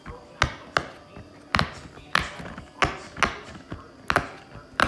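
Bubbles of a round silicone pop-it fidget toy being pressed in one by one with a finger, each giving a sharp pop; about ten pops at an uneven pace.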